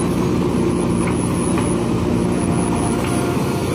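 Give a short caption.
JCB backhoe loader's diesel engine running steadily as the backhoe arm digs and swings, with a few sharp clanks from the arm and bucket.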